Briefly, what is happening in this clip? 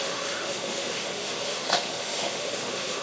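Stir-fry sizzling in a wok over a gas flame while a metal ladle stirs and scrapes the food against the pan.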